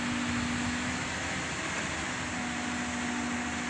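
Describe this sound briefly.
Doosan DX225 tracked excavator's diesel engine running under load as it digs into an earth bank. A steady droning tone breaks off briefly and comes back several times.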